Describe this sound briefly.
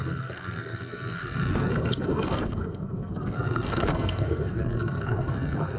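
Muffled underwater noise picked up through a camera's waterproof housing: water rushing past, with many knocks and scrapes from handling the speargun and the stringer of fish, over a faint steady hum.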